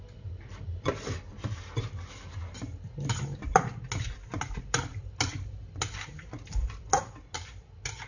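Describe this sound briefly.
Chopsticks and a metal spoon clinking and scraping against ceramic bowls as sliced beef is tossed in its marinade.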